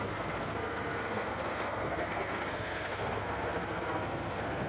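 Tractor engine running with a hoarse bark as it tows a passenger trailer over a rough dirt road, steady throughout, with wind buffeting the microphone.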